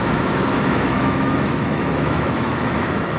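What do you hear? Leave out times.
A 1999 Freightliner semi truck's diesel engine running under load as the truck pulls a trailer away and drives past.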